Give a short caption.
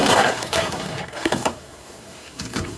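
Electric domestic sewing machine stitching a seam through a zippered fabric lining, with a fast, even run of stitches.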